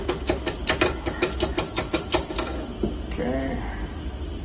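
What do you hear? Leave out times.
A one-ton arbor press being worked: a single metallic click.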